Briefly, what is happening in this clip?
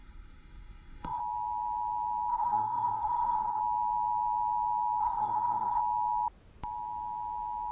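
Emergency Alert System SAME header.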